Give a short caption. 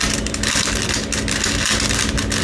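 Plastic 3x3 Rubik's Cube being turned by hand.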